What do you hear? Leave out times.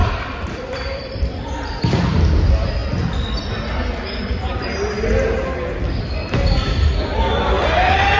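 Indoor volleyball play on a wooden court in a large, echoing sports hall: the ball being struck and bouncing on the floor, with players calling and shouting.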